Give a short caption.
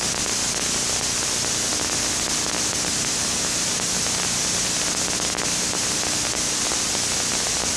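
Steady hiss with a faint low hum and scattered small clicks: the background noise of a videotape transfer of security-camera footage that carries no sound of its own.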